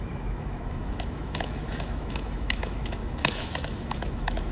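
Juggling balls slapping into the hands as five balls are thrown in a shower pattern: a quick, uneven run of sharp catches, about three a second, starting about a second in, over a low steady background rumble.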